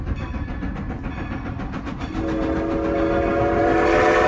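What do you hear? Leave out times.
Steam locomotive (ex Great Western 2-10-0 No. 90) approaching, its running noise growing louder.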